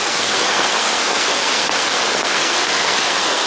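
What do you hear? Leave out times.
Steady rushing of the flooded Ottauquechee River in spate, mixed with rain and wet leaves rustling in the trees.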